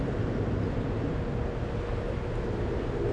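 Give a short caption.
Steady low rumble of wind and moving river water.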